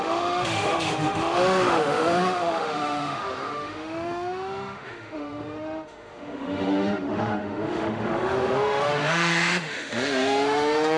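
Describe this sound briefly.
Porsche 911 rally cars' air-cooled flat-six engines accelerating hard over several passes, the pitch climbing through each gear and dropping at every shift.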